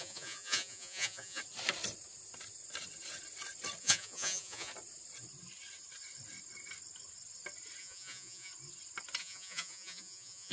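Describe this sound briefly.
Steady high-pitched drone of insects.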